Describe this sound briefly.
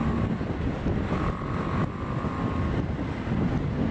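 Wind rushing over a helmet microphone, over the BMW G 310 GS's single-cylinder engine running as the motorcycle travels at road speed.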